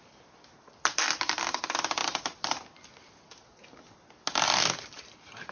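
Red backing liner being peeled off the double-sided adhesive tape under a carbon-fibre spoiler: a crackling tear lasting under two seconds, then a second shorter tear a couple of seconds later.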